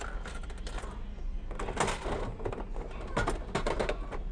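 A coin-operated gachapon capsule-toy machine being worked: scattered sharp mechanical clicks as coins go in and the crank is turned. The loudest knock comes about two seconds in, and a quick run of clicks follows near the end.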